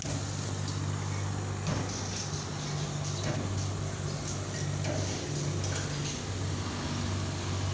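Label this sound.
engine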